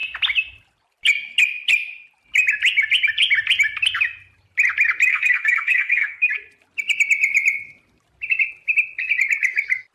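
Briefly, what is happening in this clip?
Yellow-vented bulbul (trucuk) singing profusely.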